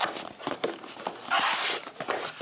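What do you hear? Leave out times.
Plastic shrink-wrap crinkling and tearing as it is pulled off a cardboard box of hockey cards, with the box handled and rubbed against the table in irregular crackly bursts.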